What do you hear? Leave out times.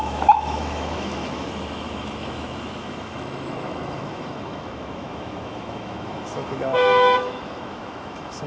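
Ambulance siren.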